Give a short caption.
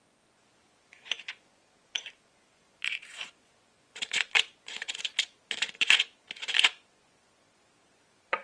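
Small metal model-engine parts and screws being handled: scattered light clicks and clinks.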